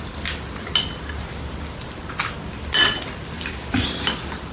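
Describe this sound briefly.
Scattered light clicks and clinks of shellfish shells and dishes as seafood is cracked and peeled by hand.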